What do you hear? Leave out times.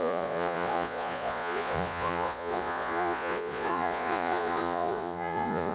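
Many people talking at once in a large hall, with the sharp pops of badminton racquets hitting a shuttlecock scattered through the chatter.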